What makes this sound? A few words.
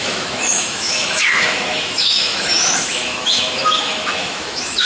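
animal calls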